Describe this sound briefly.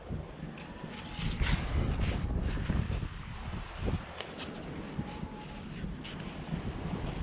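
Wind buffeting the microphone in uneven gusts, with a metal sand scoop digging and crunching into beach sand and a few sharp scrapes.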